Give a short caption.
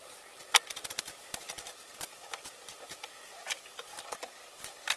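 Kitchen knife dicing tomato, onion and garlic on a cutting board: irregular light taps and clicks of the blade against the board.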